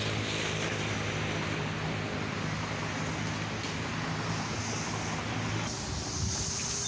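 An engine hums steadily over wind noise on the microphone, and the hum cuts out about six seconds in.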